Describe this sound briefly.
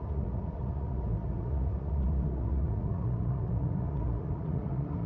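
Steady low rumble of an approaching storm, its wind sweeping across open grassland.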